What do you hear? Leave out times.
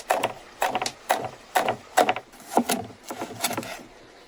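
Broad-bladed kitchen knife chopping green chili peppers and tomatoes on a wooden cutting board.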